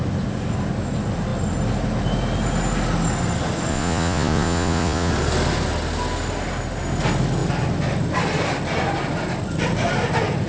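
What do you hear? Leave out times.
Motorcycle running on the road amid traffic, a loud steady rush of engine and road noise.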